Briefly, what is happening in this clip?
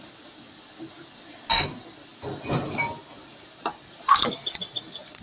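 Hands and a plastic rolling pin knocking and tapping on a glass tabletop while play dough is rolled. There are a few sharp knocks.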